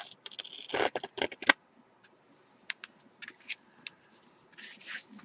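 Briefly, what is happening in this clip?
Scratchy rustling and scraping of an adhesive strip and card stock being handled, in two short spells, with scattered light clicks and taps.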